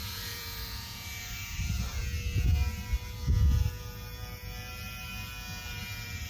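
The small electric motor and propeller of a Parkzone UMX Pole Cat RC plane in flight, a steady buzzing whine whose pitch drifts slightly. Wind gusts rumble on the microphone about one and a half to three and a half seconds in.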